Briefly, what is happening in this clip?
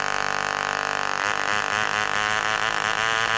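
Super Hurricane 24 vintage spark-ignition model aero engine, a small single-cylinder two-stroke, running on a test stand and turning a 10x6 wooden propeller with a steady buzzing note.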